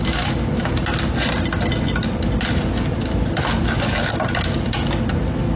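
Hands working loose potting soil: faint, scattered small crackles and clicks.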